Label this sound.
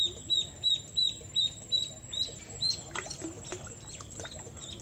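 duckling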